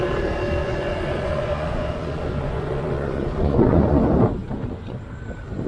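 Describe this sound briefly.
A vehicle's engine running while driving, with road and wind noise.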